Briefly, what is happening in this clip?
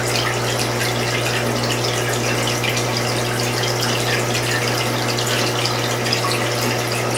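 Saltwater aquarium water trickling and splashing steadily over a low, constant pump hum.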